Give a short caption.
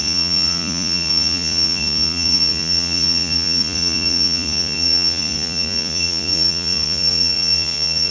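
Steady, high-pitched insect chorus whining on two unchanging pitches, over a low rumble.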